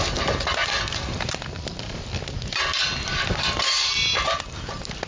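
Wood fire crackling with frequent sharp pops in a steel fire pit, and a metal clang about three and a half seconds in as a steel trivet plate is set down on the pit.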